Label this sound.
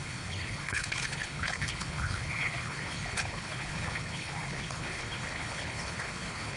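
crab shell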